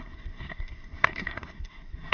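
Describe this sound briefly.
Mountain bike rolling down a rough grass and dirt trail: tyre and low rumble over the ground, with the chain and frame rattling in frequent irregular clicks and knocks over bumps.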